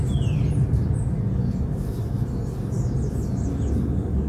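Steady low background hum with a few faint, short, falling bird chirps, mostly in the first second.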